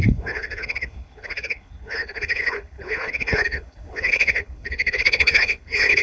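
Frogs croaking in chorus: a steady string of rattling calls, each under a second long, following one another at about one to two a second.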